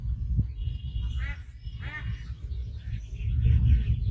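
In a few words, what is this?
bird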